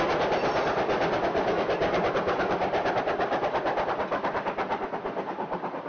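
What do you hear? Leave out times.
Small industrial saddle-tank steam locomotive working hard up a steep bank with a freight train, its exhaust beating in a rapid, loud, continuous rhythm.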